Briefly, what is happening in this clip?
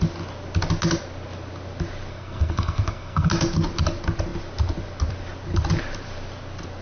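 Computer keyboard being typed on: keys clicking in short, irregular runs with pauses between them.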